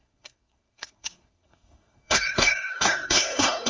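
Glock 48 9mm pistol fired in a rapid string of about six shots in under two seconds, starting a little past halfway. Each hit sets the steel targets ringing, and the metallic tones linger between and after the shots.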